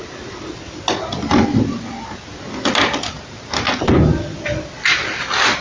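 A few scattered light clicks and knocks of handling, the loudest a single thump about four seconds in.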